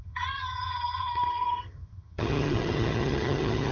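A single high, held tone lasting about a second and a half, then, after an abrupt cut, the steady rush and low hum of commercial kitchen machinery in a dish room.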